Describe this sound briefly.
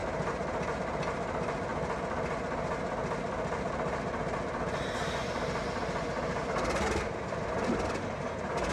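Baldwin diesel switcher locomotive running steadily as it moves along the track. Its wheels clatter over the rails.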